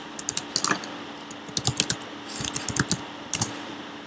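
Computer keyboard typing in a few short, irregular runs of key clicks.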